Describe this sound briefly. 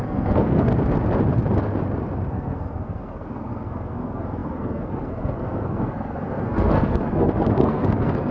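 Motorcycle riding a rough, muddy lane, heard from the rider's helmet.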